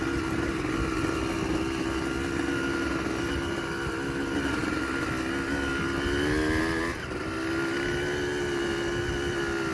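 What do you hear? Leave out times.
Power-valve two-stroke 250 engine of a 2003 Honda CR250R, fitted in a three-wheeler, running under load while being ridden.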